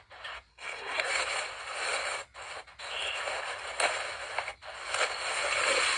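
Dry dead leaves rustling and crackling as a hand grabs and pulls them from the base of a potted dracaena, in uneven handfuls broken by short pauses.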